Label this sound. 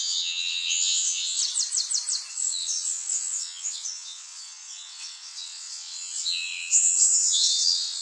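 bird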